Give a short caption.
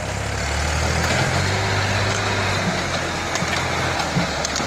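Massey Ferguson 260 tractor's three-cylinder diesel engine running at low speed as the tractor pulls a loaded trolley closer.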